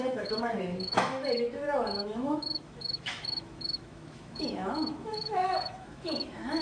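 Cricket chirping in a steady, even rhythm of about two to three short chirps a second. A high voice rises and falls under it in two stretches, at the start and again from about four and a half seconds in.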